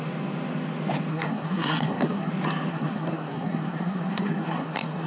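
A small cardboard box being handled and pried open, with scattered light taps and clicks, the sharpest about five seconds in, over a steady low hum.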